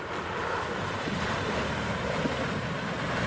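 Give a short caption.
Hunter WOLF six-wheeled unmanned ground vehicle driving through a muddy, water-filled rut, its wheels churning and sloshing mud and water, growing louder as it comes close.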